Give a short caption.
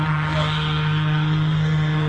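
Volvo BM 810 pulling tractor's engine running flat out under full load as it drags the weight-transfer sledge, holding a steady pitch.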